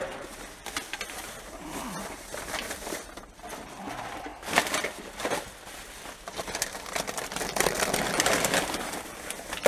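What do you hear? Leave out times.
Plastic garbage bags rustling and crinkling as rubbish in a dumpster is rummaged through by hand, with a few sharp clicks and knocks from items among the trash.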